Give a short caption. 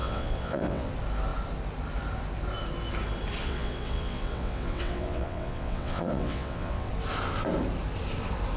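A hand sweeping and rubbing across an interactive touchscreen whiteboard to erase it.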